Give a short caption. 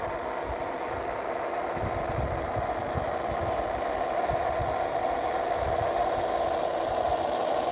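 Simulated truck engine sound from an RC scale GAZ-66's onboard Das Mikro TBS Mini sound module, played through small speakers and running steadily as the model crawls.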